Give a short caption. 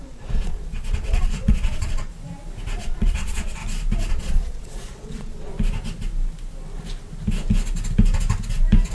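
Charcoal pencil scratching on toned paper in short, irregular hatching and shading strokes.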